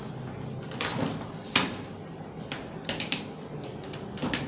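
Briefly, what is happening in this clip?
A stiff printed sticker sheet being handled and bent by hand: a few short crackles and snaps of the paper.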